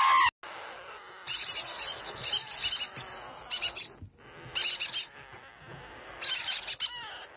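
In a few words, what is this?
parrot chick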